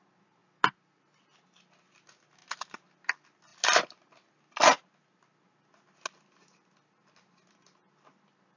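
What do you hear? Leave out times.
Foil trading-card wrappers being torn open and crumpled in irregular bursts of crinkling, with short sharp clicks between them as the cards are handled.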